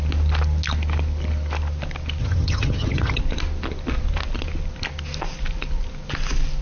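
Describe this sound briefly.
Close-miked ASMR chewing of soft berry-topped cheesecake: wet mouth smacks and sharp little clicks, coming in denser spells with quieter chewing between.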